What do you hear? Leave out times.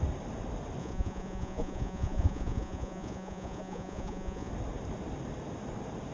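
Water rushing over a small rock dam: a steady, even rush.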